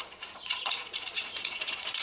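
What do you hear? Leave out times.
Irregular small metallic clinks and scrapes as bolts and washers are fitted by hand through an aluminium sump guard into its mounting bracket.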